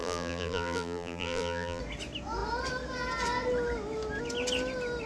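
Young turkeys and Muscovy ducklings calling while they feed, long wavering whistled calls overlapping one another, with rapid high peeps in quick runs and light clicks of beaks pecking at the food pans.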